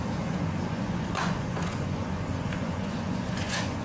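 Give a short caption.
Kitchen knife chopping fried pork on a cutting board.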